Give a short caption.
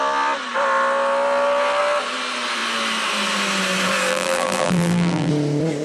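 BMW M3 E30 race car engine revving hard, its pitch climbing through the gears and dropping off under braking, pass after pass through hairpins. The sound breaks abruptly a few times where one pass cuts to the next.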